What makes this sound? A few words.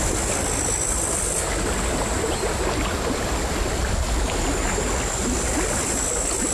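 crickets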